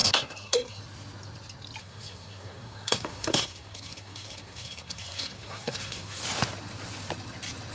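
Scattered clinks and knocks, one ringing briefly about half a second in, over a steady low hum.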